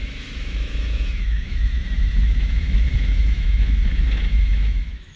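Honda Africa Twin CRF1000L's parallel-twin engine running on the move, under heavy wind rumble on the microphone. The noise grows louder from about two seconds in, then cuts off suddenly near the end.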